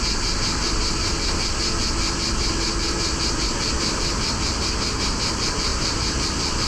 Črnotiče, Črni Kal, Slovenia - Cargo train
Cargo train going up the hill and later one locomotive going down. Recorded with Lom Usi Pro.